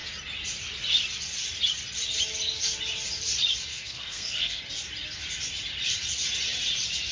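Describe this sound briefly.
A flock of budgerigars chattering, a dense, unbroken stream of short high chirps and twitters.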